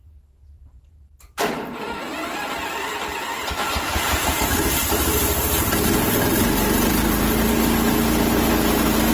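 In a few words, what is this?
sawmill engine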